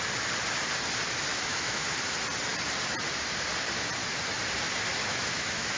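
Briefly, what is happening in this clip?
A tall waterfall dropping into a pool below, making a steady, even rush of water that doesn't change.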